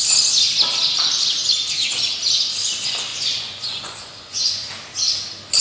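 Small birds chirping: a dense, rapid chatter of many chirps for the first few seconds, then a few separate loud chirps near the end.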